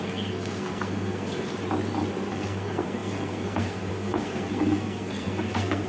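A spatula stirring thick chickpea curry in a nonstick pan: faint, irregular soft taps and squishes over a low steady hum.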